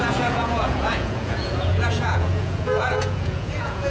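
Indistinct voices talking over a steady low rumble of nearby vehicle engines.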